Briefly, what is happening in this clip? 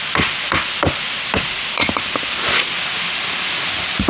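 Irregular sharp knocks and clacks of hard objects being handled and set down.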